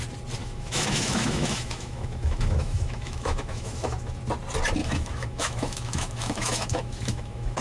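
A cardboard hobby box of trading cards being handled and opened on a tabletop, with scattered taps, knocks and cardboard scrapes. Foil card packs crinkle sharply near the end as they come out of the box.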